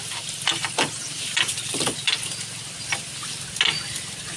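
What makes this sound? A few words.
rooster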